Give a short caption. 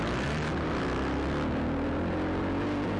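Close, loud onboard sound of a 250 cc dirt bike engine under way, its pitch rising and falling again and again as the rider opens and rolls off the throttle.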